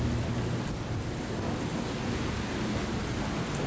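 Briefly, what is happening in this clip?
Open canal tour boat under way: its engine runs steadily with a low hum, with water rushing along the hull and wind buffeting the microphone.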